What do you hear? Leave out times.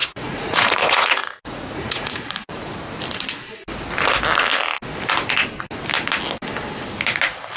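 Hardened plaster clay shell being cracked and crushed between the fingers: irregular, repeated crackling and crunching as the dry layer breaks into small flakes over soft clay.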